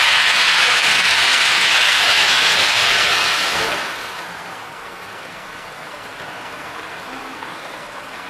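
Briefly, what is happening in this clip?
Model railway train running on the layout's track.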